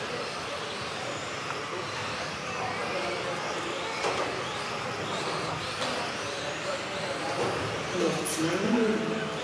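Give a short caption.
Radio-controlled racing cars running laps in a reverberant hall, their electric motors whining up and down as they speed up and brake, with a few sharp knocks along the way.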